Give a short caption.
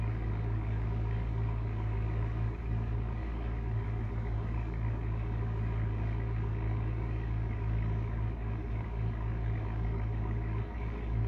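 A steady, low machine hum, made of several even tones, running without a break.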